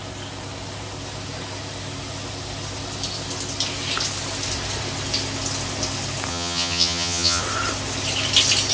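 Sambusas deep-frying in hot oil in a small pan: a steady sizzle with sharp spattering crackles now and then, most of them near the end, over a steady low hum.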